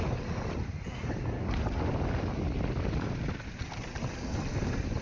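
Wind buffeting the camera microphone of a mountain bike riding fast downhill, over a steady low rumble of tyres rolling on a gravel dirt trail, with a few short clicks and knocks from the bike.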